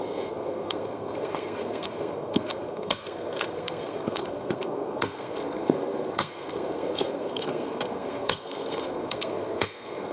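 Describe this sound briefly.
Hatchet chopping a notch into a barked log.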